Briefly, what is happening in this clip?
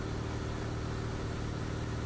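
Cessna 172's piston engine and propeller running steadily in cruise flight, heard from inside the cabin with a hiss of airflow over it.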